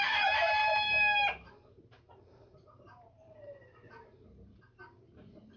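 A rooster crowing loudly: the tail of one long crow, held on a steady pitch, that stops about one and a half seconds in.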